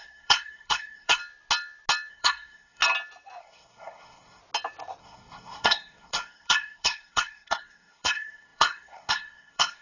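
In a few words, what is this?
anvil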